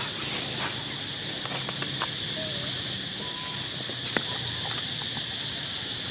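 Insects chirring in a steady high drone, with a few faint clicks and rustles from the ground, the sharpest about four seconds in.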